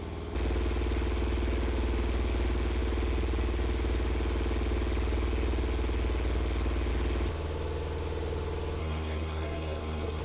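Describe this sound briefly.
Munitions lift truck's engine idling steadily, a constant low hum.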